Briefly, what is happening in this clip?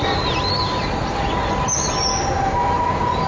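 Outdoor ambience: a steady background hiss with small birds chirping on and off.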